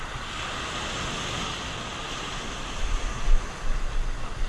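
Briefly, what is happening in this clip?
Outrigger canoe being paddled, with a series of short splashes from the paddle strokes and water sloshing along the hull.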